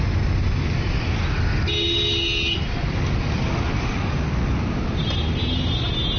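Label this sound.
traffic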